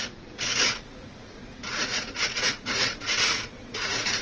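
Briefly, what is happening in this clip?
Small hobby servo driving a foam aileron through a wire pushrod, buzzing in short bursts as it swings the control surface back and forth. The bursts come in three runs, with short pauses between.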